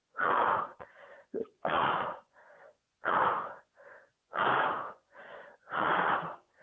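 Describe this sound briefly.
A woman breathing hard and rhythmically while holding an ab crunch.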